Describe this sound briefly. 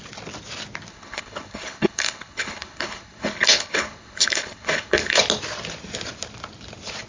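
Hands squishing and stretching glossy slime: irregular sticky clicks and pops.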